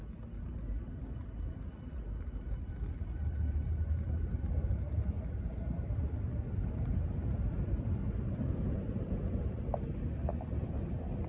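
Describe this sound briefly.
Outdoor city ambience.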